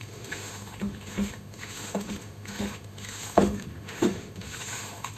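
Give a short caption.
Spatula stirring and folding elbow macaroni through thick white sauce in a pan.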